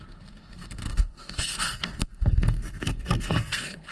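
Scattered light knocks, taps and scrapes as a board strip is worked into place along a boat stringer by hand, with a few low thumps from a hand-held camera being moved.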